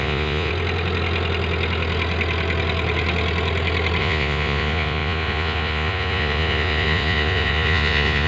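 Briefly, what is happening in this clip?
Powertrac Euro 55 tractor's diesel engine running steadily under load while driving a rotavator through a flooded paddy.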